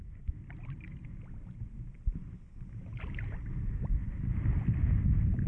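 Creek water sloshing and splashing as a caught smallmouth bass is lowered back into the shallows, over a low rumble that grows louder toward the end.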